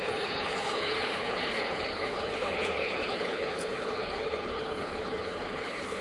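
Steady engine drone with a constant mid-pitched hum, unchanging throughout.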